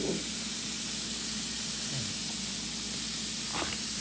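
Steady fizzing hiss of an LOL Pearl Surprise toy's effervescent outer shell dissolving in water.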